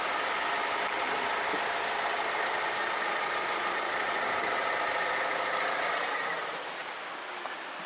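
A steady engine-like hum over a wash of background noise, easing off a little near the end.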